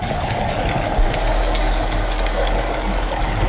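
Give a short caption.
Underwater sound of scuba diving: bubbling, gurgling and hissing from divers' regulators and exhaled air bubbles.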